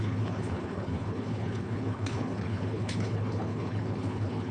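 Chicken-and-pasta sauce simmering and bubbling in an enamelled pot over a steady low hum. A metal spoon clinks sharply against the pot three times, at the start, a little after two seconds and about a second later, as the pasta is moved.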